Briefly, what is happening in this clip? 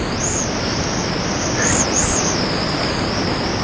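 Steady rush of a big whitewater river's rapids, the brown, heavily churning current running high.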